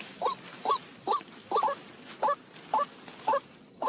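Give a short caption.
White-breasted waterhen (ruak-ruak) calling.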